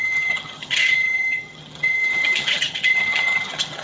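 An electric oven's preheat signal beeping: a single-pitch beep about half a second long, repeating about once a second, four times. It signals that the oven has reached its set temperature.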